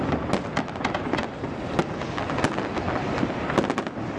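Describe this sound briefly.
Aerial fireworks shells bursting in a dense, irregular barrage: many sharp bangs in quick succession over a continuous crackle.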